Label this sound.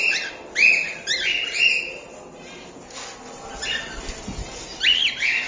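cockatiel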